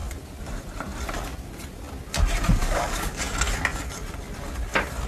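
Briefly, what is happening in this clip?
Hands sifting through a wooden box packed with paper sticker cut-outs and paper scraps: continuous, uneven paper rustling and crinkling.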